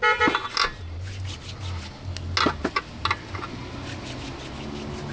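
A metal spoon scraping and clinking against a cooking pot of stew peas: a short squeak at the start, then a few sharp knocks over a low hum.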